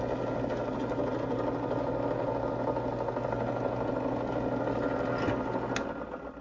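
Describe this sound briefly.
Bench drill press motor running steadily while a hole is drilled through G10 knife-handle material.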